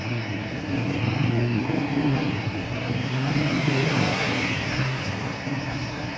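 A steady low mechanical hum over a wash of noise, growing louder about half a second in.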